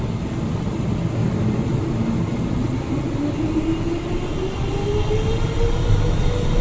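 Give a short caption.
Boeing 777-300ER's GE90 engines spooling up to takeoff thrust, heard inside the cabin.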